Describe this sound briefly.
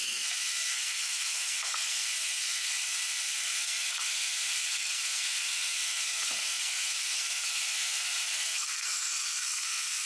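Dishes and utensils clattering and knocking.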